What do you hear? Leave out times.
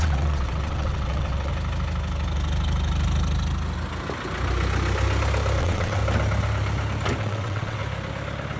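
Land Rover Discovery 1's 300Tdi four-cylinder turbodiesel idling close by.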